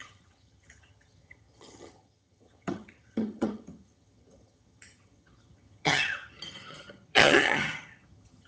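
An elderly woman coughing while eating: a few short, quieter throat sounds, then two loud coughs about a second and a half apart near the end.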